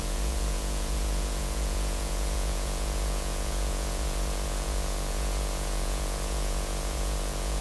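Steady electrical mains hum, a low tone with a stack of overtones, under an even hiss of static, wavering slightly in loudness.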